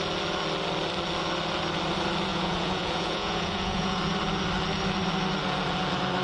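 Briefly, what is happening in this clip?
Yuneec Typhoon H hexacopter drone's motors and propellers whirring steadily with a droning hum, mixed with wind noise on its microphone.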